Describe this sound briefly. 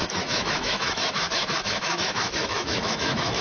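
Hand pruning saw with a curved toothed blade cutting through a dry stick of wood in rapid back-and-forth strokes, stopping briefly a few times before sawing on.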